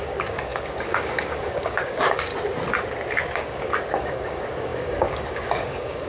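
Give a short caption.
A beagle chewing crunchy tempura crumbs (tenkasu): faint, irregular small crunches.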